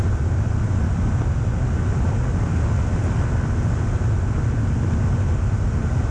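Steady in-flight noise of a Pipistrel Sinus motorglider, heard from a camera mounted on its wing: wind rushing over the microphone with the engine and propeller running underneath, heaviest in the low bass, plus a faint steady whine.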